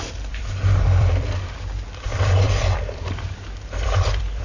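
Powdery oxichalk blocks crunching and crumbling in three bursts about a second and a half apart, each with a low thud beneath it.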